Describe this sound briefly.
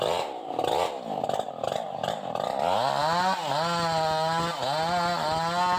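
Stihl MS381 two-stroke chainsaw cutting a felled tree trunk, its engine revving up and dropping back over and over. In two longer stretches the engine pitch wavers quickly up and down.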